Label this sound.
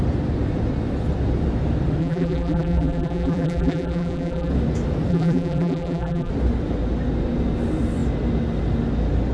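bus engine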